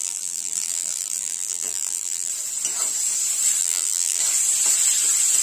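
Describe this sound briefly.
Sliced onions sizzling in hot oil in a kadai, with a few light scrapes of the spatula.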